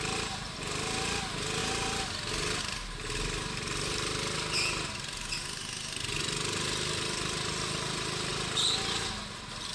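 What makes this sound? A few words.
kart engine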